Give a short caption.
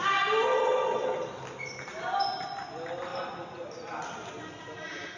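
Badminton doubles rally in a large hall: rackets hit the shuttlecock with sharp cracks and shoes squeak in short high chirps on the court.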